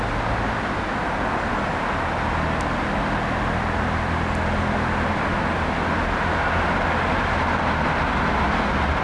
Lithuania, Kedainiai, traffic in the distance
just some traffic
18 November